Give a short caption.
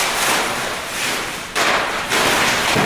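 Large fabric and nylon props being swung, dragged and dropped on a hard floor: rustling and flapping cloth with a few sudden thuds.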